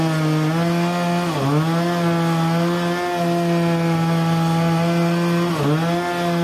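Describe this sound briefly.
Two-stroke chainsaw at full throttle cutting through a large log.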